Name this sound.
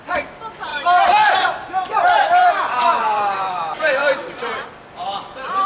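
crowd chatter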